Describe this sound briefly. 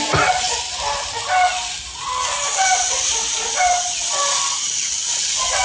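Hot-air gun blowing a steady hiss onto meat grilling beneath it, with the meat sizzling. Many short, scattered calls sound in the background.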